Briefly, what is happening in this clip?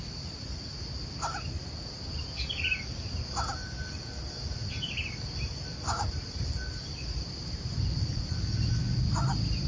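Steady, high-pitched insect trill, like crickets.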